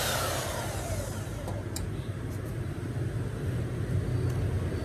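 Bosch GBH 5-40 DC rotary hammer's motor winding down after being switched off from running unloaded in rotation mode: its whine falls in pitch and fades over about a second. A low steady rumble follows, with a light click about two seconds in, and the rumble cuts off sharply near the end.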